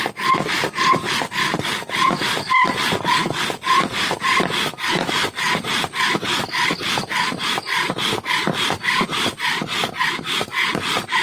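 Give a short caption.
Bow drill.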